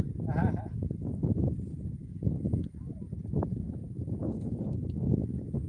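Wind rumbling and buffeting on the microphone. A person's voice is heard briefly about half a second in, without clear words.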